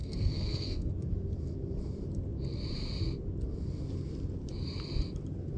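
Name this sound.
breathing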